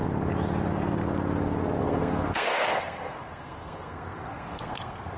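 A single shot from a stainless Ruger GP100 six-inch revolver, sharp with a short ringing tail, about two seconds in, over a steady motor hum. Two light clicks follow about two seconds later.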